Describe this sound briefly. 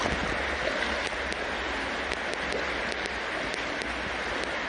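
Brook water flowing through a culvert: a steady rushing hiss.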